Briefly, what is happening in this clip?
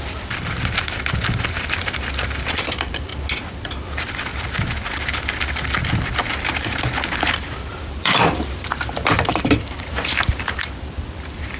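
Metal parts of a small two-stroke moped engine being handled and fitted together by hand: scattered clinks, rattles and sharp knocks, with several louder bursts of metallic clatter as the cylinder and head are set onto the crankcase.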